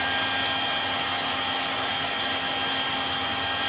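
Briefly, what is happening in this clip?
Hand-held hair dryer running steadily on damp hair, a continuous blowing rush with a faint motor whine. It grows slightly quieter and louder again a few times as it is moved around the head.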